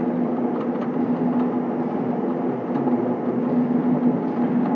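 Automatic can filling and sealing line running: a steady machine hum with a constant tone from the motors and conveyor, with a few faint ticks scattered through it.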